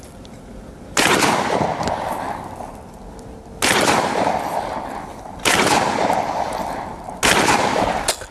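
Four 12-gauge slug shots from an AR-15-style shotgun, spaced about two seconds apart, each a sharp report followed by a long echo trailing off.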